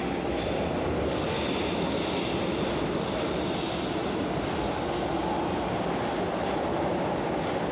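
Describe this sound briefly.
Metro train at a station.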